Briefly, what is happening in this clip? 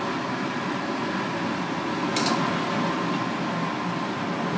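Steady fan-like rush of kitchen ventilation.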